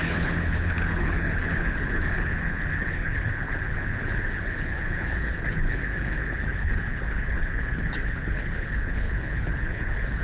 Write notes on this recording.
Walking along the lake, The park at night, Traffic Sound, People walking and running, Frogs sound, Binaural recordings